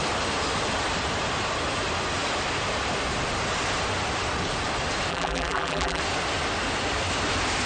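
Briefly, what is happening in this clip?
Freight cars of a long train rolling steadily past: a continuous rush of steel wheels on the rails.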